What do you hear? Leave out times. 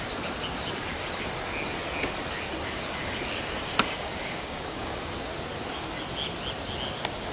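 Small birds chirping in quick, high-pitched series over steady outdoor background noise, with a few faint clicks.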